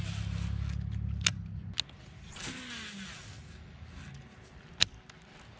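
A low rumble for the first two seconds, then a baitcasting reel's spool whirring briefly with a hiss that falls in pitch as a lure is cast out, and a few sharp clicks.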